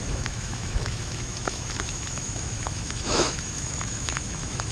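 Footsteps swishing through wet grass, with scattered light ticks over a steady hiss and a faint high-pitched tone; one louder rustle about three and a half seconds in.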